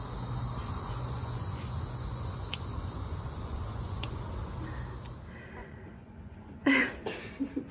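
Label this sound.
insects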